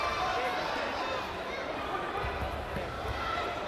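Spectators in a sports hall shouting and calling out, many voices overlapping, with a few low thuds underneath.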